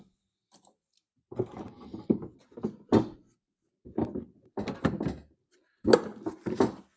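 Hard plastic side panel of a John Deere Z465 zero-turn mower being pushed and seated back in place: five clusters of knocks and rattling thunks, starting about one and a half seconds in.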